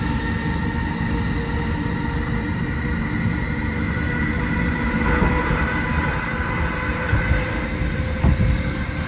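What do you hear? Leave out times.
Interior of a Class 317 electric multiple unit on the move: the traction motor whine climbs steadily in pitch as the train gathers speed, over the constant rumble of wheels on rail.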